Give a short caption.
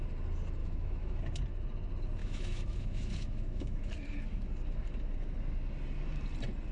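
Loud, steady low rumble of street traffic coming through an open car door, with rustling and a few short clicks as someone climbs into the passenger seat.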